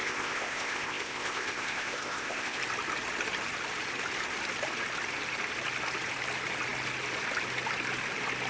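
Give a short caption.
Steady trickle and splash of water running in a garden pond's water feature, the flow falling into the pond.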